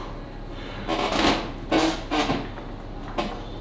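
Strained 72.5 kg lift on an arm-wrestling back-pressure cable machine: a few short rasping bursts of forced breathing and machine movement, about a second in, around two seconds and briefly near the end, over low room noise.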